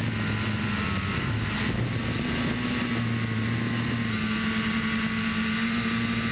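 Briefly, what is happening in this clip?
Multirotor drone's electric motors and propellers buzzing loudly, recorded by the onboard camera, the pitch wavering up and down as the throttle changes.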